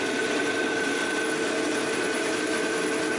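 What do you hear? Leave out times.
Metal lathe running steadily while its cutting tool turns down a phosphor bronze bar: an even machine hum with a steady, higher tone held over it.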